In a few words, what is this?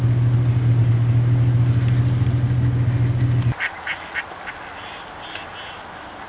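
duck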